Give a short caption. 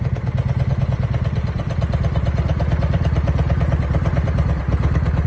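1997 Harley-Davidson Ultra Classic's 1340 cc Evolution V-twin idling steadily.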